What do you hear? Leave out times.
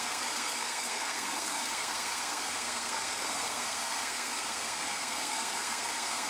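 Milling machine running at 1450 rpm with a small end mill cutting a keyway into a lathe leadscrew: a steady motor hum under the continuous grinding hiss of the cut.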